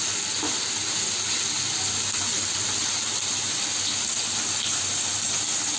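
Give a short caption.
Sliced onions and papaya pieces frying in hot oil in a non-stick wok on high flame: a steady sizzle, the onions being browned until golden.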